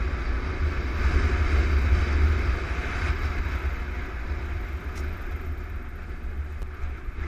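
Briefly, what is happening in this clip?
Kawasaki KLR650 single-cylinder four-stroke engine running as the bike rides along a dirt trail, mixed with heavy wind rumble on the microphone. The level swells and eases with the riding.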